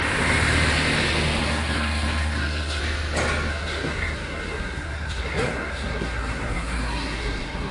Section, Língyún Rd, Wugu District, New Taipei City - Industrial Zone
The factory mechanical operation of the sound and traffic noise, Binaural recordings